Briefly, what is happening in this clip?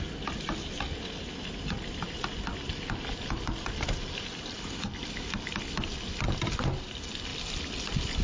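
Food sizzling over heat: a steady hiss broken by many irregular sharp pops and crackles.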